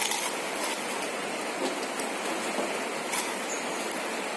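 Steady sizzling crackle of flattened rice (chire) frying on a low flame in a pan, with a couple of light clicks as a steel mixer-grinder jar is filled by hand.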